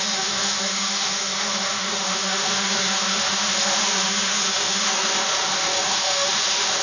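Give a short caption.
A DJI Inspire quadcopter's four rotors buzzing steadily as it hovers and flies overhead. The whine holds an even, multi-tone pitch throughout.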